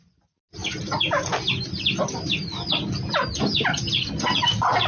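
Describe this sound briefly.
Chickens clucking and calling: many short calls, each falling quickly in pitch, overlapping densely.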